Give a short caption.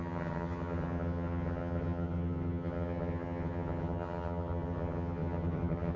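Bajaj Dominar 400's single-cylinder engine running through an Akrapovic slip-on muffler, with the catalytic converter replaced by a resonator, cruising at highway speed. The exhaust note holds a steady pitch that dips and rises slightly with small throttle changes.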